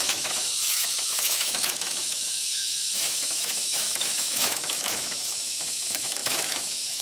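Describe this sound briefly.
A steady high hiss with many scattered clicks and knocks.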